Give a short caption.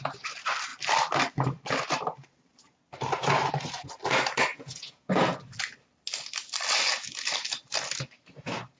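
Hockey card boxes and packs being opened by hand: irregular bursts of crinkling, tearing wrapper and cardboard, with cards handled between them.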